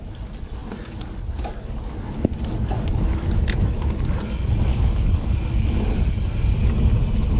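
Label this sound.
bicycle hub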